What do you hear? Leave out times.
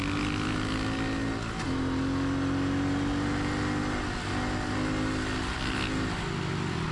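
A Honda CRF110 pit bike's small single-cylinder four-stroke engine is revving hard under riding. Its pitch climbs, drops and climbs again, over and over, as the rider works the throttle and gears.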